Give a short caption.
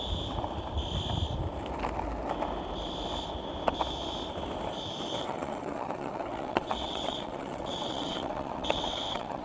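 Building fire alarm sounding the temporal-three evacuation pattern: three short, high-pitched beeps, a pause.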